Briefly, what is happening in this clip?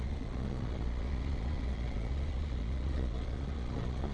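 Adventure motorcycle engine running while riding a dirt track, the engine note rising and falling with the throttle.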